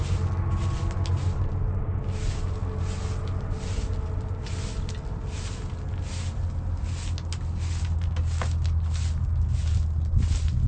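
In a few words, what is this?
broom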